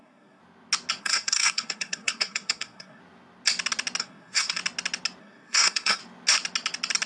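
Computer-keyboard typing clicks in three quick bursts of a second or two each, starting about half a second in after a brief silence, with a single click near the end.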